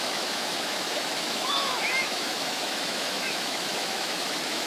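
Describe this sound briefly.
Steady rush of a waterfall pouring over rocks, an even wash of water noise that does not let up, with faint voices of people heard under it now and then.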